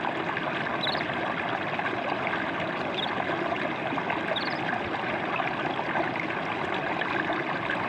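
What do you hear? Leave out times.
Gently trickling, babbling stream water, a steady unbroken splashing.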